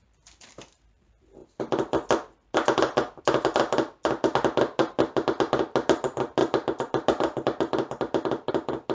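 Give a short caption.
Resin diamond-painting drills rattling inside a small plastic storage container as it is shaken.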